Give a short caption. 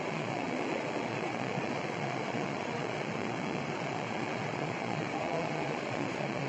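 Steady rushing ventilation noise of moving air, with a low hum underneath and no change throughout.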